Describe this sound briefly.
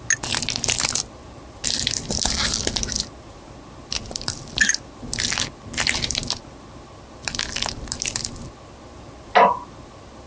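Close, crisp crunching and scraping as cosmetics are worked over by hand, in short irregular strokes and clicks.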